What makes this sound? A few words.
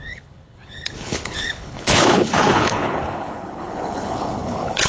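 shotgun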